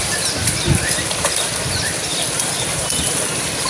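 Outdoor ambience at a fishing pond: a steady high hiss with scattered short, high chirps and a few sharp clicks, the loudest a little after three seconds in.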